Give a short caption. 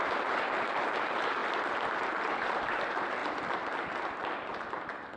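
Audience applauding.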